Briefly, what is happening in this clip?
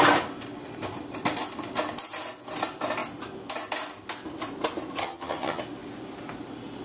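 Electric stand mixer running with its flat beater in a stainless steel bowl, shredding cooked chicken.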